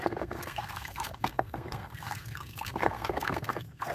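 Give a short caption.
Water sloshing and splashing in a plastic basin of muddy, soapy water as a hand swishes through it, in a run of irregular quick splashes.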